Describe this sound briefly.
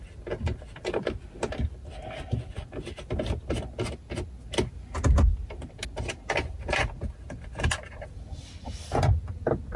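Scattered clicks and light knocks of plastic BMW F30 centre-console trim being pried and handled with a screwdriver.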